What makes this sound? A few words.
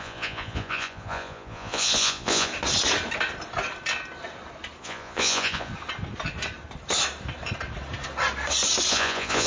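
punching bag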